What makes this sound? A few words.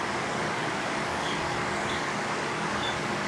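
room noise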